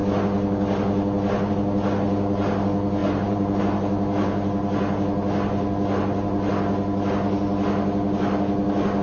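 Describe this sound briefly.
Samsung automatic washing machine running its cycle: a steady low hum with a quick, even pulsing over it.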